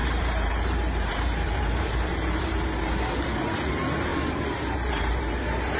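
DAF XF lorry's diesel engine running at low revs as the tractor unit and its trailer creep past close by, a steady low rumble.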